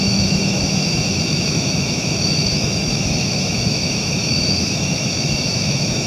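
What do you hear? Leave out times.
Steady night-time insect chorus: several constant high-pitched chirring bands, over a low steady hum.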